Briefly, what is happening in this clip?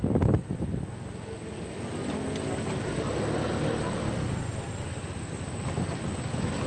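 Steady vehicle engine and road noise from riding along a busy street, with a faint engine tone that rises and falls.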